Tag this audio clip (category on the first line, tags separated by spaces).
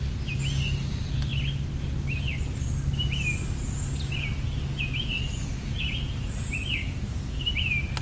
Soundscapes > Nature
Birds Environment Forest Nature Peaceful Soundscape